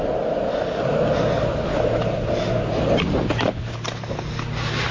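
Skateboard wheels rolling on asphalt, then sharp wooden clacks a little over two and a half seconds in as the board's tail pops for a flip trick and the board strikes the pavement, with a few more clacks near the end.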